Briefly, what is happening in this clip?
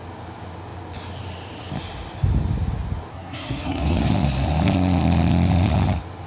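A woman snoring very loudly in her sleep, deep and growling.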